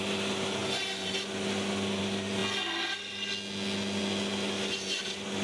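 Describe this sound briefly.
Techno CNC router spindle running a long bit through a block of expanded polystyrene foam: a steady machine whine over a continuous hiss of cutting.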